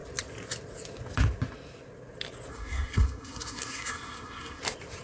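Stiff cardstock being handled and slid on a tabletop, rustling and scraping, with two sharp knocks, about one and a half seconds in and again almost two seconds later.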